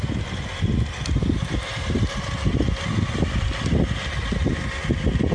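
Wind buffeting the microphone in irregular gusty surges. Underneath it runs a faint steady whine.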